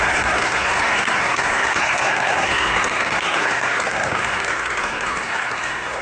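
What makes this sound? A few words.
applause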